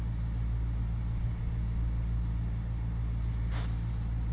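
Steady low hum of background noise, with a single short click near the end.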